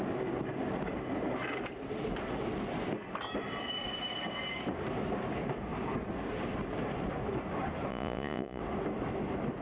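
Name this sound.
electric train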